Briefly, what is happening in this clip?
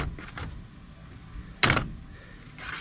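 A handful of short hisses of compressed air as an air chuck is pressed onto the valve stem of a spare tyre being aired up, over a steady low hum.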